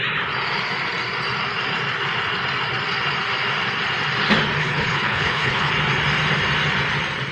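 Two sharp clicks as the cars are switched on, then the steady whir of two battery-powered Tumble Buggy constant velocity toy cars driving along a tabletop, their small electric motors and gears running evenly. One car runs on a single C cell, so it is the slower of the two. A light tick comes about four and a half seconds in, and the whir fades out just before the end.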